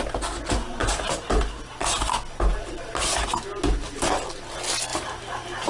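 Cardboard trading-card mini-boxes being lifted out of a hobby box and stacked on a table: a scatter of light taps, knocks and scrapes of cardboard.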